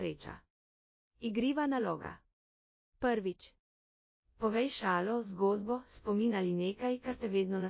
Speech > Solo speech
2. VESELJE - Igriva naloga
women, speech, questions, emotions, cards, happiness. The sounds were created using the WooTechy VoxDo app, where we converted the text with questions into an audio recording.
happiness, questions, cards, women, emotions, speech